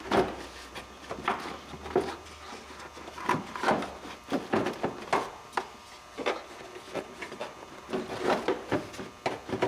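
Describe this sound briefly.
Plastic air cleaner housing and intake tube being unclipped and pulled apart by hand: an irregular run of clicks, knocks and rubbing.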